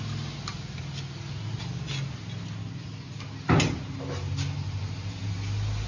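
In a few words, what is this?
traffic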